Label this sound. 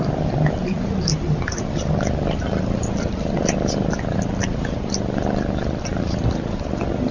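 cat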